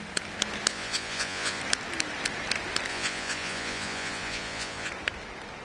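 Audience applauding in a large hall: a steady wash of clapping with single sharp claps standing out, dying down near the end.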